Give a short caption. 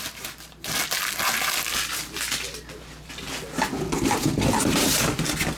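A taped cardboard shipping case being torn open by hand, with rustling and scraping cardboard. Boxes of trading cards are slid out and set down with light knocks. The handling gets quieter.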